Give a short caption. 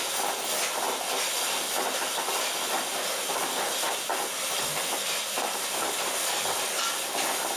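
Steady hissing, rattling machinery noise with scattered light clicks and knocks, from the mill's running wooden and iron drive gear.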